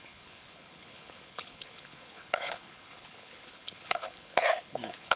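A few scattered sharp clicks and short knocks from a hand handling cut raw liver in a steel bowl, over a faint steady hiss.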